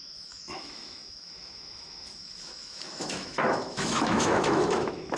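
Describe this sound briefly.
Steady high-pitched insect chorus throughout.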